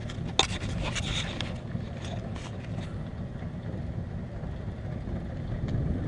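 Low, uneven rumble of wind buffeting the microphone, with one sharp click about half a second in.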